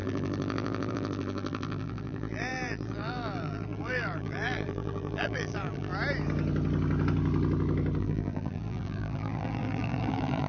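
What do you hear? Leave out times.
Dodge Challenger Scat Pack's 392 Hemi V8 idling steadily.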